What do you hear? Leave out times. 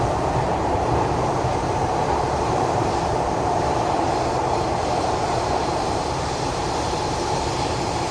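Kawasaki Heavy Industries C151 metro train running through a tunnel, heard from inside the passenger car: a steady, loud rumble of wheels on rail and running gear.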